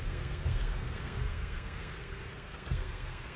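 Low rumble of wind buffeting a handheld camera's microphone outdoors, surging and easing about four times.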